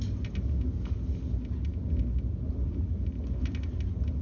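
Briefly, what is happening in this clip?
Steady low rumble of a KTX-Sancheon high-speed train running at speed, heard inside the passenger cabin, with faint scattered ticks and rattles.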